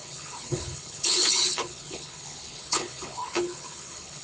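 Chopped onions sizzling in hot oil in an aluminium pressure cooker as they fry to light brown, stirred with a steel spoon. A louder burst of sizzling and scraping comes about a second in, and a few sharp clicks of the spoon on the pot follow.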